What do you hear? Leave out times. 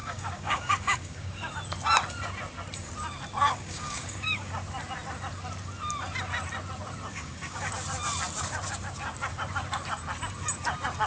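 Many birds calling throughout in short, harsh, honk-like calls.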